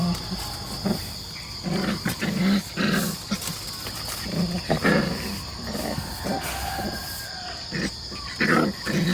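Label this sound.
puppy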